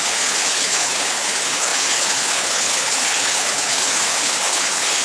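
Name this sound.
waterfall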